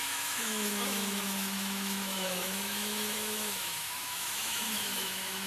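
Steady motor hum and whine of concrete-pouring machinery during a pumped concrete pour. It dips slightly in pitch just under half a second in, fades about three and a half seconds in and comes back a second later, over a constant rushing noise.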